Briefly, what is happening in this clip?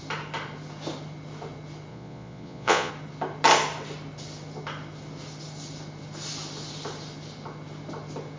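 Handling noises as a cake tier and its board are set onto a stacked cake on a turntable: scattered light clicks and knocks with soft rustling.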